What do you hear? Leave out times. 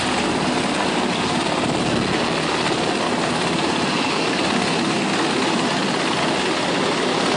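Navy Seahawk (H-60) helicopter hovering low over a ship's flight deck, its rotor and turbines making a loud, steady rushing drone with a hum underneath, for a vertical replenishment lift.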